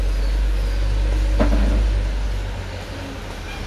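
Low rumble that swells for the first two and a half seconds, then fades.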